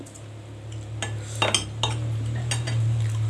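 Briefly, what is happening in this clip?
Tableware clinking and knocking.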